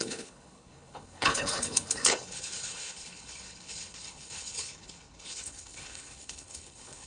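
Pieces of guanciale tipped into a hot non-stick frying pan with no oil, a quick clatter as they land about one and a half seconds in, then steady sizzling as the meat begins to fry in its own fat.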